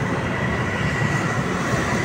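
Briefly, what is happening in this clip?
Outdoor background noise with a motor vehicle's engine passing.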